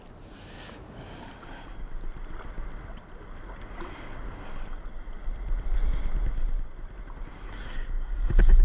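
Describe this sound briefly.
Water splashing and sloshing around a person swimming through a deep stream pool, over a steady low rumble on an action camera's microphone.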